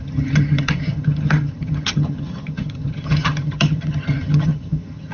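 Small plastic Mega Bloks pieces clicking faintly as they are picked out of a pile by hand and fitted together: a scattering of light, separate clicks.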